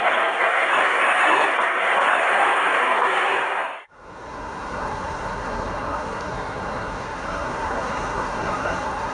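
Surf washing against a rocky shoreline, with wind on the microphone. The sound cuts out briefly about three and a half seconds in and comes back as a steadier, quieter wash.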